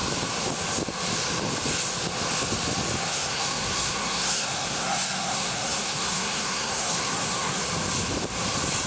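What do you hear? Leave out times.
A Bombardier Global Express's Rolls-Royce BR710 turbofan engines running steadily with the jet standing still: a continuous whine of several steady tones over a loud rushing hiss.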